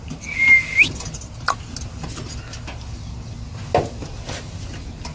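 A few sharp clicks and knocks from hands working the plastic high-voltage connectors on a 2014 Toyota Avalon hybrid battery pack. A short high squeak about half a second in rises at its end.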